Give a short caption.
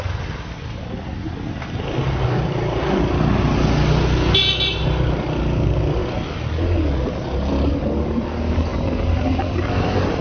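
Motorcycle engine running at a steady pitch, heard from on board.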